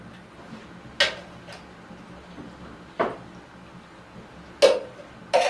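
Metal spoons clinking against a metal pan and plates while people eat: four sharp clinks a second or two apart, the last a short clatter near the end.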